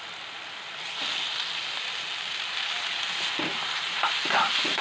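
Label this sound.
stir-frying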